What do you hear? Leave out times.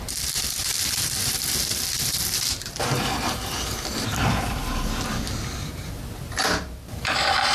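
Scattered scrapes and rubs of hand work on a steel knife clamped in a bench vise.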